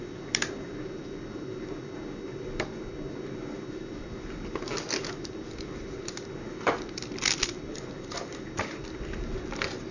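Handling noise: scattered clicks and taps as a plastic mobile phone and its boxed accessories are handled, set down and picked up, busiest in the second half, over a steady low hum.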